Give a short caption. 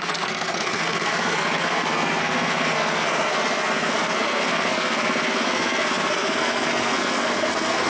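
Small single garden-tractor engine of a homemade mini Oliver tractor (converted Wheel Horse) idling steadily.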